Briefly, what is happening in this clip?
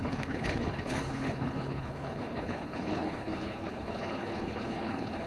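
Truck engine running under way with road noise, heard from inside the cab; its note shifts a little in pitch with speed. A few short knocks and rattles come through.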